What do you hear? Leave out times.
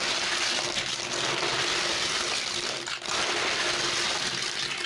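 Many land-snail shells clattering and grinding against each other as hands churn them in a plastic tub, scrubbing them with coarse salt. A dense, continuous rattle.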